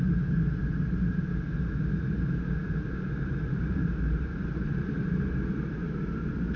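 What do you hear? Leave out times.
Cockpit noise of a Gulfstream G550 taxiing: a steady low rumble from its Rolls-Royce BR710 jet engines and the rolling airframe.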